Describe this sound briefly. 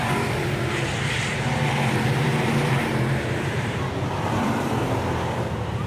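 Thunder Bomber stock car engine running loudly at a fairly steady pitch, with only slight rises and falls.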